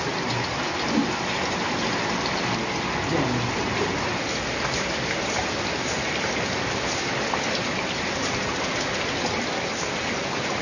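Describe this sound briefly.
Steady rain falling, drops splashing into a puddle and rainwater dripping off a roof edge.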